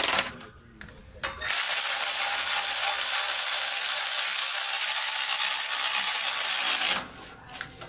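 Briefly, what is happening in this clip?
Cordless ratchet running down the bolts on a limited-slip differential case in four runs.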